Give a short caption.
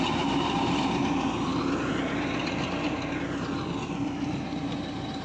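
Tractor engine running steadily while its front-mounted reaper cuts wheat, growing steadily fainter as the tractor pulls away.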